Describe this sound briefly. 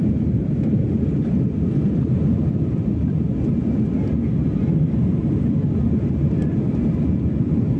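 Jet airliner cabin noise in flight: a steady, even rumble of the engines and rushing air heard from inside the cabin.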